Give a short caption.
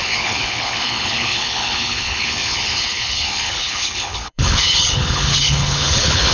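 Work on a galvanized steel well pipe.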